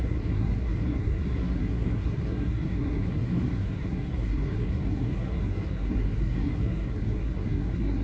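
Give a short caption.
Steady cabin noise inside a jet airliner on approach: a low rumble of engines and rushing air, with a faint steady high whine.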